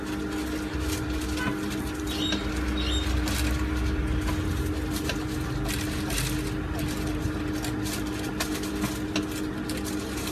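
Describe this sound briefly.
Industrial sewing machine stitching along printed lines on a paper pattern sheet. It runs with a steady motor hum and occasional short clicks from the needle and feed.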